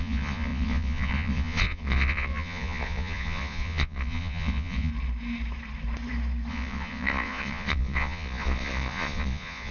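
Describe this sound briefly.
Water rushing and spraying off the hulls of a Weta trimaran sailing fast, with wind buffeting the microphone in a deep rumble.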